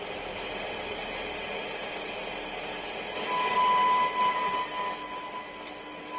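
Hacker Hunter RP38A FM radio's loudspeaker hissing with off-station noise. About three and a half seconds in, the signal generator's steady test tone comes through, briefly loud and then wavering, as FM tuner coil L3 is turned to pull the 90 MHz signal onto the dial mark.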